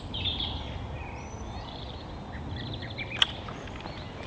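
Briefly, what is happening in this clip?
Small birds singing and chirping in short warbling phrases over a low background hiss, with a few sharp clicks now and then.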